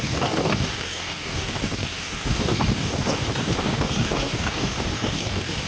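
Vehicle engine running on the move, with wind and road noise rushing past an open side.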